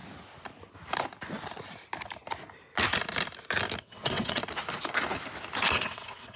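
Plastic DVD keep case being handled and opened: scraping and clattering of the plastic, with a sharp snap about two and a half seconds in as the case comes open, then rustling of the case and its paper insert.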